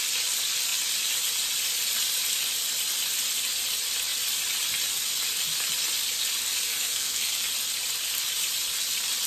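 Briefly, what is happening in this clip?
Cod fillets sizzling steadily as they pan-fry in hot oil.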